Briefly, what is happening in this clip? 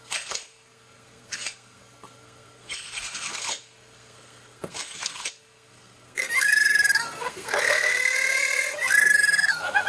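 A few short rustling noises.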